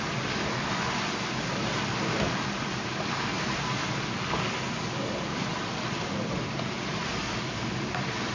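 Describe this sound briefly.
Chicken and mixed vegetables sizzling in oil in a wok while being stirred and tossed with a wooden spatula.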